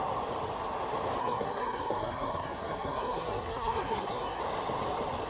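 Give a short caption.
Indian Railways express passenger coaches passing close by at speed: a loud, steady noise of wheels running on the rails, carrying on until the last coach is alongside.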